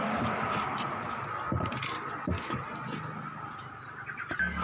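A couple of sharp clicks as the battery and its leads are handled at a small homemade OTL transistor amplifier. About four and a half seconds in, a steady low hum suddenly starts up from the connected speaker as the amplifier takes power.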